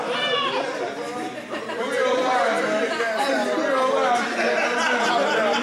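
Several men's voices talking over one another in a large room, an unbroken babble of chatter.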